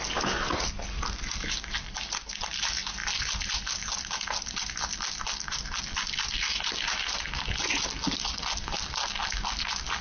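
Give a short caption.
A rabbit chewing fresh leafy greens close to the microphone.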